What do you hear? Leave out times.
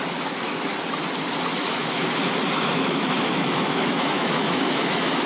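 Sea surf washing and breaking against a rocky shore.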